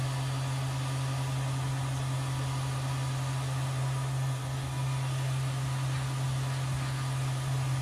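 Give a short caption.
Tormach CNC mill spindle turning a 3/8-inch two-flute end mill at 8000 rpm through semi-finish and finish passes in a metal block, a steady low hum with the hiss and splash of flood coolant over it.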